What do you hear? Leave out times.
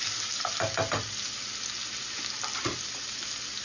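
Chopped onion sizzling in hot oil in a skillet, stirred with a spatula, with a few sharp knocks.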